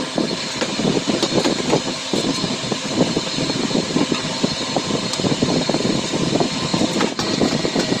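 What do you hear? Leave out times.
Steady mechanical hum with scattered small clicks and rustles from hands binding and fitting parts of a homemade wooden slingshot rifle.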